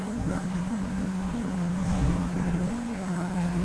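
Steady low motor drone running at one constant speed, its pitch unchanging, loud and even throughout.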